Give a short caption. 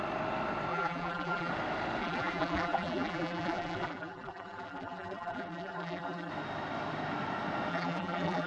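Freightliner semi-trucks' diesel engines running as the tractor-trailers pull slowly through the lot, with a whine that slowly rises and falls in pitch.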